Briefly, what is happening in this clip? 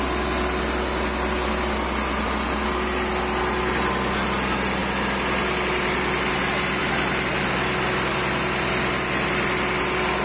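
Caterpillar 3306 inline-six diesel engine of an Ingersoll Rand 750 CFM portable air compressor running steadily.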